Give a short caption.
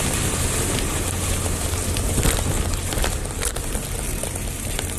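Mountain bike coasting down a steep concrete street with the brakes held.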